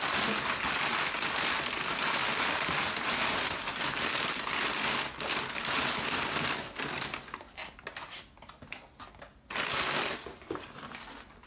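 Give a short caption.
Crumpled packing paper rustling and crinkling as hands dig through it inside a cardboard shipping box, full of quick sharp crackles.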